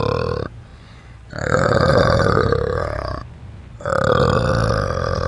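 Adult male orangutan giving low, pulsing, belch-like calls, each about two seconds long with short pauses between: one already under way, ending under half a second in, then two more.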